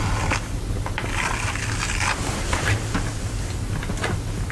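Irregular light clicks and taps of a plastic makeup palette and other packaging being handled, with no words, over a steady low hum.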